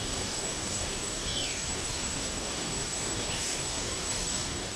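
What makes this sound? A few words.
outdoor ambience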